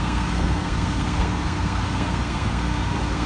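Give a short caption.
Volvo EC55D mini excavator's diesel engine running steadily with an even, low hum.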